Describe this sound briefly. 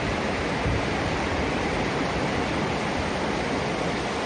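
Heavy rain falling, a steady, even hiss.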